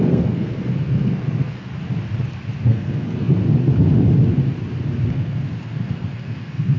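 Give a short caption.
Thunder during a rainstorm.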